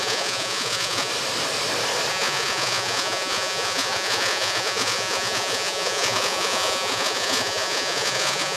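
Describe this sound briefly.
Handheld hair dryer blowing hair, a steady rush of air with small dips in level as it is moved around the head.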